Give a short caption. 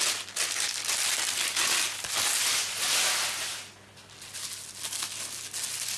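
Unboxing by hand: a cardboard shipping box is handled and cut open with a folding knife, with scattered rustles and clicks.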